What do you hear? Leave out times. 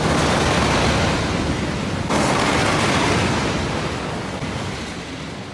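Wooden roller coaster train running along its track.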